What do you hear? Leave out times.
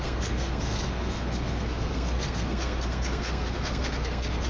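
Flat paintbrush scrubbing acrylic paint onto a textured canvas: a faint, dry scratching in quick back-and-forth strokes.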